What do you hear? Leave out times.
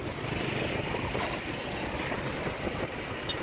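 Motorbike engine running on the move with road noise, heard from the pillion seat.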